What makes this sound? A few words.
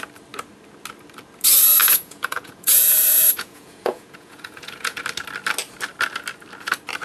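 electric screwdriver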